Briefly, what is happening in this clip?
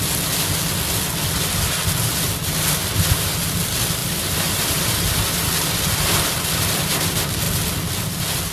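Heavy rain drumming steadily on a moving car's windshield and roof, over a low rumble of tyres on the flooded road.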